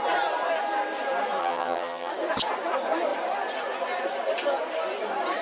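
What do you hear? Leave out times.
Several voices talking loudly over one another, the lively chatter of a crowded open-air market.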